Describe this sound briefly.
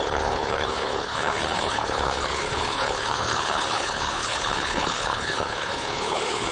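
Power cutting tool with a dull blade, running steadily as it cuts brush.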